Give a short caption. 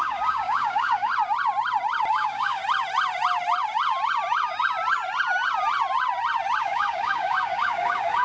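Two emergency-vehicle sirens sounding at once: one on a fast yelp.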